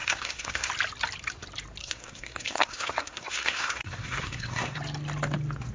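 Water sloshing, splashing and trickling in a basin as whole fish are rubbed and rinsed by hand, in quick irregular strokes. A low steady hum joins in about three and a half seconds in and fades near the end.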